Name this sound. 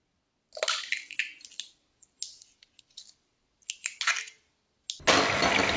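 hand mixer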